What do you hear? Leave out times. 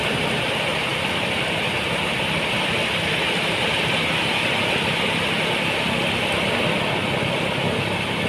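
Ocean waves washing onto a beach.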